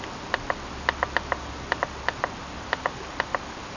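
Keys of a Cdragon H20 mini wireless keyboard clicking as they are pressed over and over to step through a menu: about eighteen short, sharp clicks, irregularly spaced and many in quick pairs.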